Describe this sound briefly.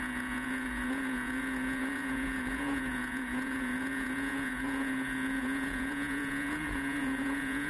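Dirt bike engine running while riding.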